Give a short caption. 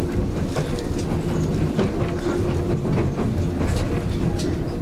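Running noise of a JNR 189 series electric train heard inside the passenger car: a steady low rumble and hum from the moving train, with a few wheel clicks over rail joints.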